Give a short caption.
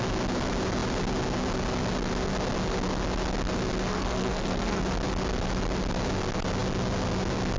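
An ultralight trike's engine droning at a steady cruise in flight, with strong wind rushing over the microphone in the open cockpit.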